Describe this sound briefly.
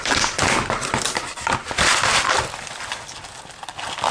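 Foil-lined plastic food pouch crinkling and rustling in the hands as it is torn open and rummaged through for the sachets inside.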